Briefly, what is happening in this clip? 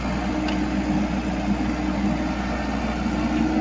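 Komatsu PC78US mini excavator's diesel engine running steadily while it digs, its pitch wavering slightly as the hydraulics work. Scattered short knocks and clanks from the bucket working through soil and stones.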